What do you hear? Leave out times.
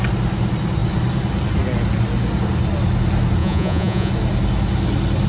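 Steady low drone of idling fire-apparatus diesel engines at an accident scene, with a few light clicks and knocks.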